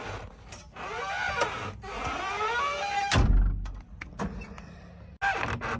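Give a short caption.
Cab door of a JCB 3DX backhoe loader being worked.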